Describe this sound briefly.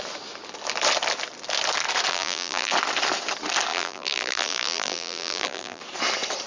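Plastic packaging crinkling and gear rustling as items, among them a plastic-wrapped survival blanket, are packed into a fabric backpack pocket. It comes in irregular bursts.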